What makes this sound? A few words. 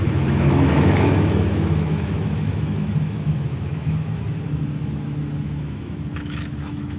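vehicle engine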